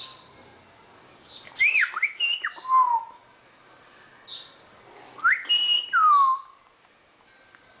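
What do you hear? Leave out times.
Cockatiel calling.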